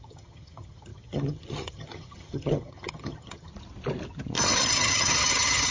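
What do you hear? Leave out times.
Small boat on open water: a few soft knocks against the hull.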